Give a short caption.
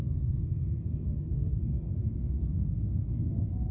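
Steady low rumble inside the cabin of a Boeing 777-300ER on approach: its GE90 engines running and air rushing past the fuselage and the lowered flaps, heard from a window seat over the wing.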